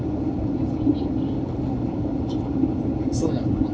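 Steady cabin drone inside a Boeing 767 airliner during its descent: engine and airflow noise with a constant low hum.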